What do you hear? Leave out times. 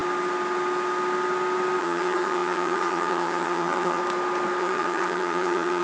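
Steady electrical hum of several constant tones over a low hiss.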